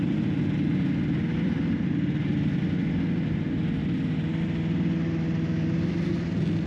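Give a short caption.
Snowmobile engine running at a steady cruise, its drone wavering slightly in pitch, over a steady rushing noise of the ride.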